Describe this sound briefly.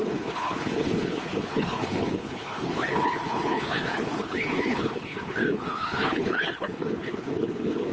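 Ocean surf breaking and washing up the shore, with wind buffeting the microphone.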